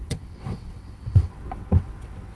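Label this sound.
handling noise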